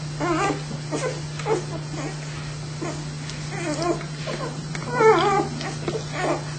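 Newborn flat-coated retriever puppies whimpering and squeaking in short calls about twice a second, with one louder wavering cry about five seconds in.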